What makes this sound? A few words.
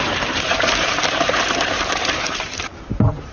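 pouring liquid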